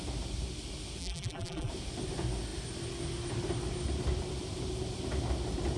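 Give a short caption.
Electric commuter trains crossing a railway bridge: a steady rumble with wheel clatter over the rail joints.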